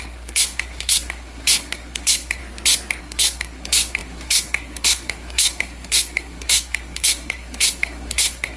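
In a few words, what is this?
spray bottle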